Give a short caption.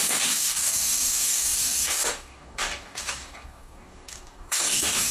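Tray denester's pneumatic system cycling.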